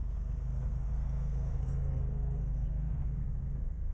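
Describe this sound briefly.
Vehicle driving slowly on a gravel road: a steady low rumble of engine and tyres.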